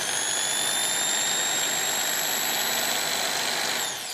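Defort DID-501-B 500 W corded impact drill running with its trigger pressed fully, a steady high motor whine. About four seconds in, the pitch drops and then wavers up and down.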